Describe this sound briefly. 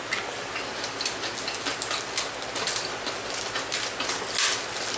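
Whole deep-fried croaker being torn apart by hand: scattered crackles and snaps of the crisp fried crust and fins, with light clicks against a glass platter.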